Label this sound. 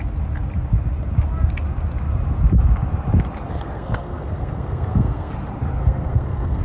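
handling noise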